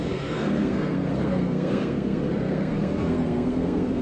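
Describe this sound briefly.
Snowbike's motorcycle engine running under varying throttle as it is ridden, its pitch rising and falling with the revs.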